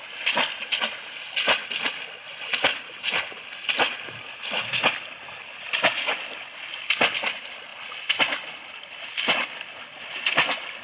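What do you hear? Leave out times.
Bamboo polo fish traps plunged again and again into shallow pond water.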